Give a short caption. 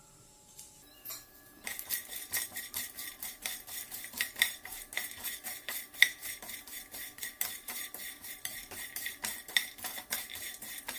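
Mixed whole nuts and sesame seeds being stirred with a wooden spatula in a dry frying pan.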